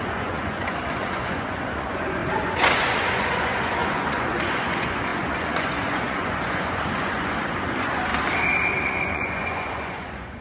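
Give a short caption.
Ice-hockey game in play heard in an arena: a steady wash of skates on ice and rink noise.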